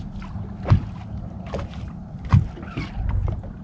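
Small waves slapping against a bass boat's hull, with a low steady hum underneath. Sharp knocks come about a second in and again at about two and a half seconds.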